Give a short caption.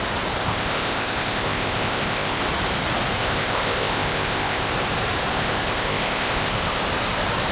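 Steady rushing of creek water running over rocks.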